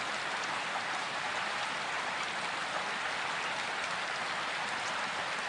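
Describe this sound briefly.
Steady rain: an even hiss with a few faint drop ticks.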